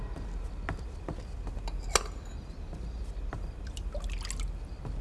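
A small porcelain bowl dipped into water: faint drips and light splashes with scattered small ticks, over a low steady hum.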